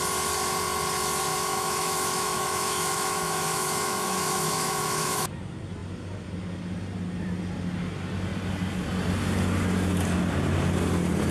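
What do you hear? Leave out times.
Gravity-feed spray gun hissing steadily as it sprays clear coat, over a steady whine from the air supply.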